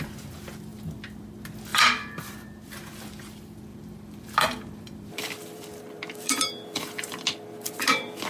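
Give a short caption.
Seasoned mutton being scooped by gloved hands from a glass bowl into a metal pot: irregular clinks, taps and soft knocks of meat, bowl and pot.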